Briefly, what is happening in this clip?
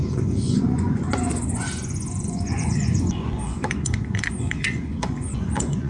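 Crows cawing in the background while small metal parts are handled.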